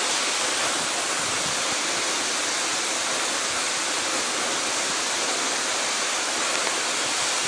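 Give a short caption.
Tall waterfall, Bambarakanda Falls, pouring down a rock face into its pool.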